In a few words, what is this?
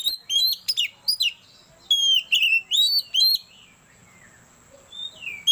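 magpie-robin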